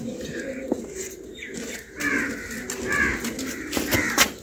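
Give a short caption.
Domestic pigeons cooing low in a wire cage, with repeated sharper bird calls over them and a few sharp clicks.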